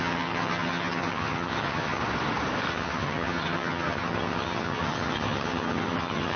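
Steady outdoor background hiss with a faint low hum underneath, and no distinct event standing out.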